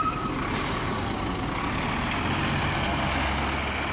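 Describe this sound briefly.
A Solaris Urbino 12 city bus's DAF 9.2-litre diesel idles at a stop.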